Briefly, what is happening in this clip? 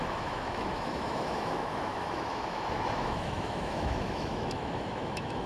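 Ocean surf breaking and washing up a sandy beach, a steady rushing wash, with wind buffeting the microphone.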